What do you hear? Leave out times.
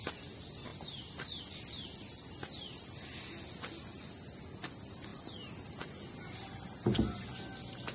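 Steady, high-pitched chorus of insects.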